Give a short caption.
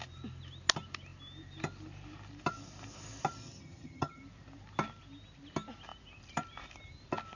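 Dry sticks snapping.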